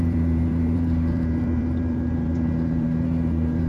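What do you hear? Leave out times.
Boeing 737-900ER cabin noise during the climb after takeoff: the CFM56-7B turbofans' loud, steady drone heard from a seat over the wing.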